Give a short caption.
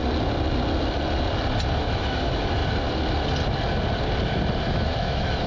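Honda CT125's single-cylinder four-stroke engine running steadily under way on a dirt track, with an even rush of riding noise over the engine note.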